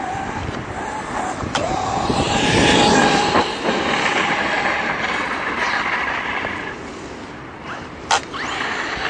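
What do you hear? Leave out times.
Traxxas X-Maxx electric RC monster truck's brushless motor whining as it drives and accelerates across grass, in three bursts.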